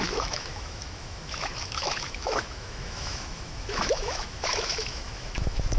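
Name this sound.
fish splash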